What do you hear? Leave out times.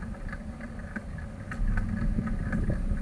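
Riding noise from a bicycle on paved paths: a steady low rumble of wind and tyres on the camera microphone, with many small rattling clicks from the bike.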